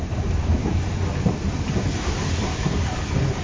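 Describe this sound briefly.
Railway passenger carriage running along the track, heard from inside: a steady low rumble of wheels on rail with irregular clattering and rattling.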